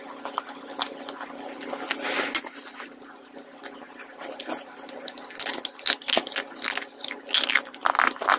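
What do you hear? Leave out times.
Dry slate pencil sticks being bitten and chewed: sharp, crisp crunches.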